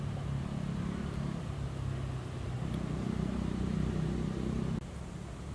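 An engine running, its low tones swelling and falling, cut off abruptly about four and a half seconds in, leaving quieter steady outdoor noise.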